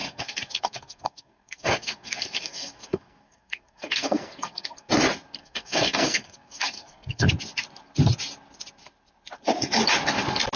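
Close-up eating sounds: braised sheep's head meat being pulled apart by hand and chewed, in irregular wet bursts with clicks and smacks, and a longer, denser stretch near the end.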